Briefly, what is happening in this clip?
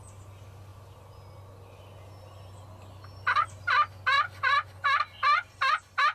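Turkey yelping.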